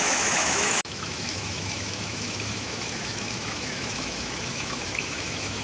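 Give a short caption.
Rows of fountain jets splashing into a long shallow pool, a loud even rush of water.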